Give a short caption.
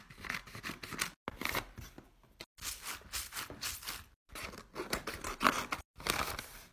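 Hands pressing and squeezing squishy fidget toys: a drawn-on paper squishy, a foam squishy and stress balls.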